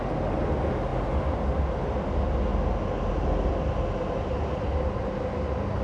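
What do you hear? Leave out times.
A train passing on the rail line.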